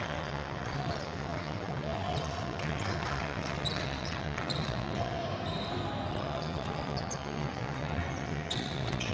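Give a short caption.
A basketball bouncing on a hardwood gym floor as it is dribbled up the court, with repeated short knocks, under indistinct voices of players and onlookers echoing in a large hall.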